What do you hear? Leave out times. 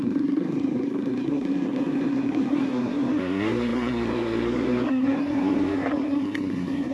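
Suzuki DR-Z400's single-cylinder four-stroke engine running under way on a dirt trail, heard close up from the bike.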